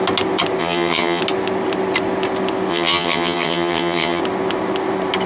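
Scattered light clicks and ticks of a screwdriver checking and tightening the screws on a monitor's circuit board and metal chassis, over a steady low hum.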